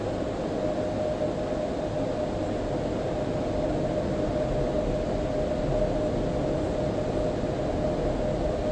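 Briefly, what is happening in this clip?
Automatic car wash blow dryers running, heard from inside the car: a steady rush of air with a constant mid-pitched hum.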